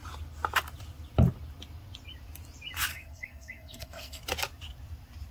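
Paper being handled, folded and pressed by hand on a craft table: scattered light taps and rustles, with one dull thump about a second in. Faint bird chirps in the background.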